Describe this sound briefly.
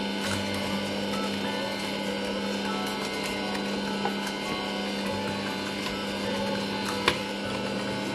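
Bosch stand mixer running steadily, its motor humming as the wire whisk beats eggs and sugar into a creamy batter, with a few faint ticks now and then.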